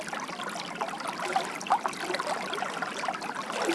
Lithuania, Utena, brooklet
little brook, still unfrozen